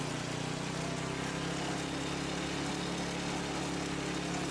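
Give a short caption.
Small lawn-mower engine of a homemade go-kart running under load as the kart is driven across grass.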